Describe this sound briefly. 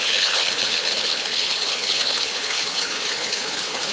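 N gauge model electric locomotive and freight wagons running past: a small electric motor's whine with fast clicking of wheels over the rail joints.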